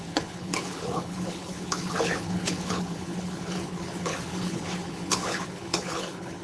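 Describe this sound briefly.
A metal spatula stirring thick vegetable purée and masala in a metal kadhai, scraping and knocking against the pan at irregular intervals, over a soft sizzle of the mix frying in oil. A steady low hum runs underneath.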